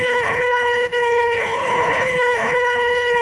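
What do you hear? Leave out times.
A man's high-pitched, held 'eeeeh' screech, the 'most annoying sound in the world', looped over and over.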